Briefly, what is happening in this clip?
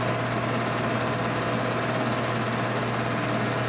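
An 8mm film projector running with a steady mechanical whir over a constant low hum.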